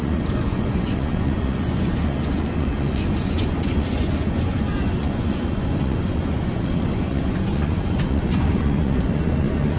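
Steady low rumble of an Airbus A380's cabin noise, with the faint murmur of passenger voices and a few light clicks.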